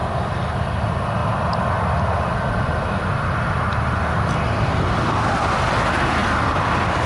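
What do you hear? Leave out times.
Claas Lexion 770 TT tracked combine harvester working a rapeseed field at a distance: a steady low engine rumble.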